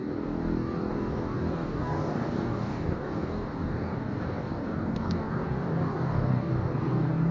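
Road traffic passing close by: a steady rumble of vehicle engines and tyres that swells near the end, with two faint high clicks about four and a half seconds in.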